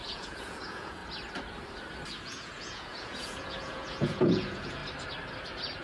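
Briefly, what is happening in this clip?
Small birds chirping sparsely over a low, even background.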